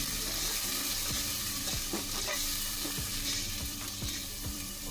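Metal spoon stirring curd into a sizzling spiced masala in a metal pot: a steady frying hiss with light clicks of the spoon against the pot.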